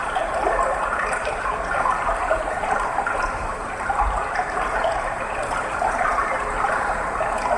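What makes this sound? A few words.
water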